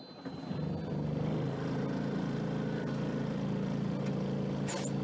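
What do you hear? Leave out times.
A few clicks.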